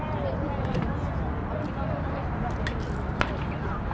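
Steady outdoor background noise at a track meet with faint, distant voices, and a single sharp click a little after three seconds in.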